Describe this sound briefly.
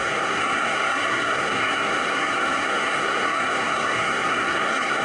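Steady, even hiss with faint constant tones running through it, unchanging throughout.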